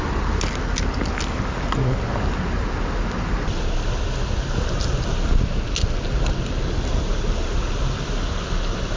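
Steady rush of flowing river water with wind rumbling on the microphone, and a few sharp clicks from the spinning reel being handled, the loudest about five seconds in.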